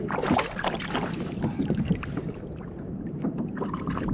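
Sea water slapping and splashing against a plastic sit-on-top fishing kayak, with a louder splash about half a second in and scattered small knocks from gear being handled.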